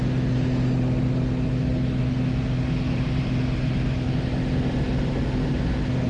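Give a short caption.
Light high-wing plane's engine and propeller droning steadily in flight, heard from inside the cabin, holding an even pitch.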